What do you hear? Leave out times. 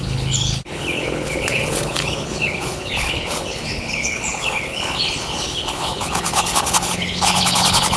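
Outdoor ambience: birds chirping, with quick rapid trills at intervals, over a low steady hum that comes and goes.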